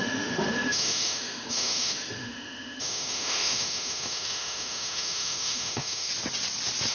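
Compressed-air blow gun hissing: two short blasts, then one long blast of about four seconds, blowing chips and coolant off a freshly machined 8670 steel knife blank held in the mill fixture.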